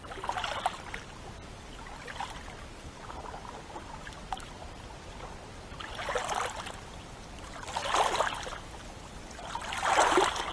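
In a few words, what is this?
water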